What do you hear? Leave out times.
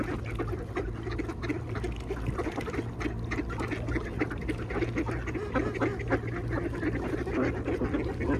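A large flock of ducks quacking and calling over one another without a break, many birds at once, growing louder at times.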